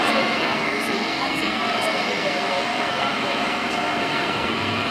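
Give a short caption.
An aircraft passing over.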